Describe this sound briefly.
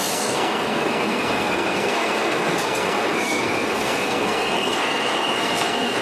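A New York City subway train running through the station on another track: loud rumble and clatter of steel wheels on rail.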